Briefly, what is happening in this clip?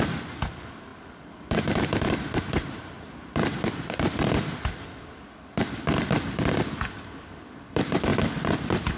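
Daytime aerial fireworks shells exploding overhead.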